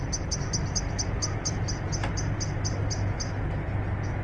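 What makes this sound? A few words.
animal chirping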